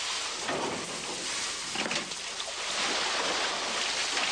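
Water spraying from a garden hose into a polar bear enclosure and splashing, a steady rushing hiss that swells and eases every second or so.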